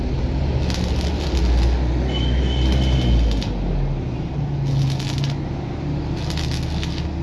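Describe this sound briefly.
Stick (shielded metal arc) welding on steel.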